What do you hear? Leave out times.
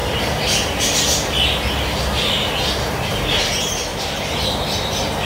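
Ambient background: irregular short chirps, like small birds, over a steady low hum.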